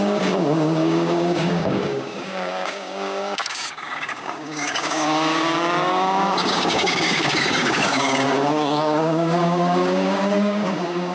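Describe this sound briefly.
Rally cars, among them a Mitsubishi Lancer Evolution and a Ford Fiesta rally car, driving hard on a stage, one after another. Their engines rev up through the gears in repeated rising sweeps. The sound jumps abruptly from one car to the next a few times.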